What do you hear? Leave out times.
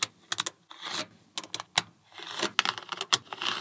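Magnetic balls clicking and rattling against each other as they are snapped together and shuffled by hand.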